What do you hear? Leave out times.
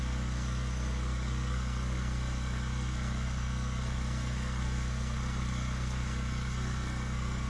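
DuroMax XP4850EH dual-fuel portable generator running on propane just after starting.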